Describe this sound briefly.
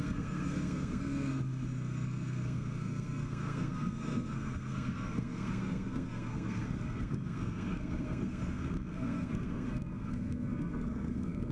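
Scarab speedboat's engine running steadily under way, over a low rush of wind and water.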